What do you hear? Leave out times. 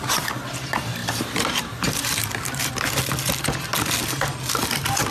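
Plastic packaging crinkling and crackling in irregular bursts as hands pull a plastic-wrapped phone battery out of its box, with sharp clicks.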